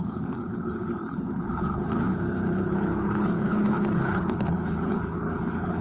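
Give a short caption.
Snowmobile engine running steadily, its pitch holding even.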